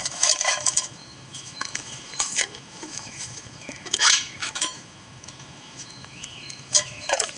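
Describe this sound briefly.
Canned soup glugging out of a tin into a metal camping mug.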